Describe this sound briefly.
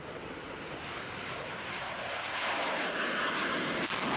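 F-16 fighter jet's engine noise, loud and continuous, as the jet takes off and climbs away. The level steps up and down abruptly a few times.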